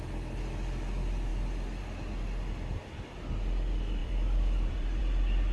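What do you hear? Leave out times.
Diesel engine and radiator fan of a railway track maintenance machine running steadily: a deep, even hum with a few faint steady tones above it.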